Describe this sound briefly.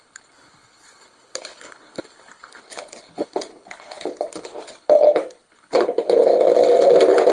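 A Brittany spaniel puppy nosing and shoving a plastic water bowl.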